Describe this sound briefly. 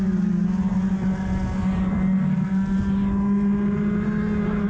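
Racing kart engine at full throttle, heard close from the driver's seat.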